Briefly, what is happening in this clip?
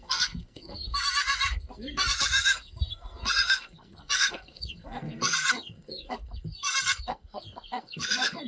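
Goats bleating again and again, mixed with chickens clucking.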